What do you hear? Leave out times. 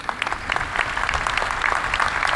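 Audience applauding.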